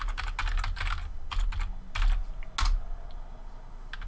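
Typing on a computer keyboard: a quick, irregular run of keystrokes, thinning out after about two seconds, with one sharper key strike nearly three seconds in.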